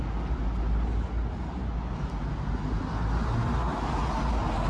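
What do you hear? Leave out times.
Street traffic: a steady run of passing cars with a low rumble.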